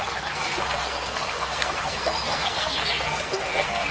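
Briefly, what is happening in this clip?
Steady trickling running-water noise like a small stream, with a few faint high whistles.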